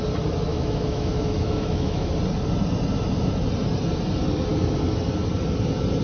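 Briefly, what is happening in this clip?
Steady in-flight cabin noise of a Boeing 787 airliner: a constant hiss and low rumble with a faint steady whine.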